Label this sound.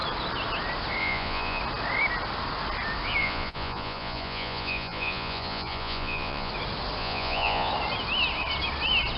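bird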